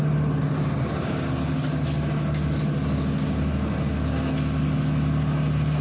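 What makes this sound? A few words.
engine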